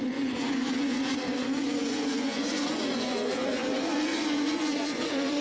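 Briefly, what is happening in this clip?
Engines of 2000cc sprint-class autocross cars racing on a dirt track, held at high revs.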